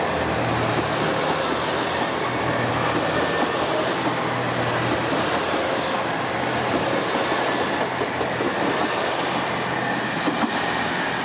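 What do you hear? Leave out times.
Limited express train running away along the track.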